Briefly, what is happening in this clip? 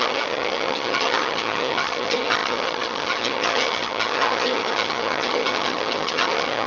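Skew rolling machine running, its spiral rolls forming a red-hot steel bar into grinding balls: a continuous dense clatter with many small clicks.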